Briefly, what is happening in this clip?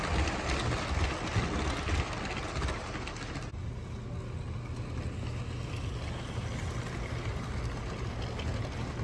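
LEGO model trains running on plastic track.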